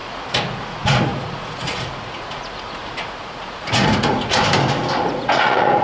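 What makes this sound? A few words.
scalder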